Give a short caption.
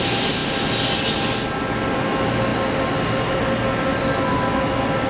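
Hardinge Conquest T42SP CNC lathe running under power: a steady machine hum with several held tones.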